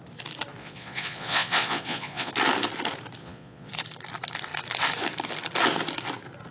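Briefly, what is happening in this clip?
Foil wrappers of trading card packs being torn open and crinkled by hand, in repeated bursts of rustling.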